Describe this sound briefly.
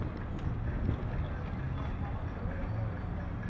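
Ride-along sound of a bicycle rolling in a dense crowd of cyclists: steady wind and rolling noise on the bike-mounted microphone, with indistinct voices of nearby riders.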